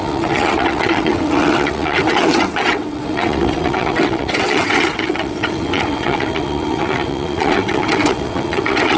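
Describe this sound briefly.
Backhoe's diesel engine running steadily, with repeated clanks, knocks and scrapes of its steel attachment against the rail, wooden ties and ballast stone.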